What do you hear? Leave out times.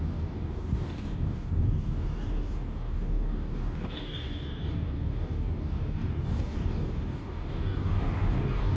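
Steady low rumble of road traffic crossing a bridge overhead, with faint voices in the background.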